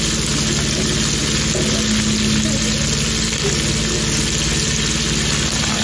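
Chicken pieces frying in hot oil in a large aluminium pot: a steady sizzle with occasional small crackles.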